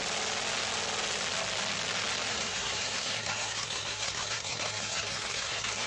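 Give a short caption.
Ford flathead V8 running steadily at idle, loud through open exhaust headers, on its test fire.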